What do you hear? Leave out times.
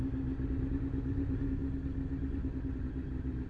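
Motorcycle engine breathing through an aftermarket Akrapovic exhaust, riding at low speed. The note rises and eases as the throttle is opened and rolled off, over a steady low rumble.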